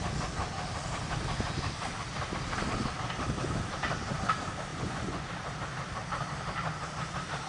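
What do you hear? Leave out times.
Steam train passing: Port Talbot Railway/GWR 0-6-0ST saddle tank No. 813 working a rake of coaches, with steam from its safety valve and wheels running over the rails.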